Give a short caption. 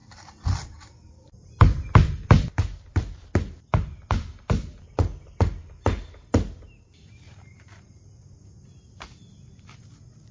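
Claw hammer driving roofing nails by hand through asphalt starter strip and ridge cap shingles.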